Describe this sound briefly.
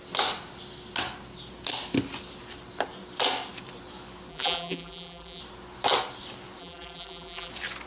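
Hot pink glossy slime being squished, poked and stretched by hand, giving sharp wet clicks and pops.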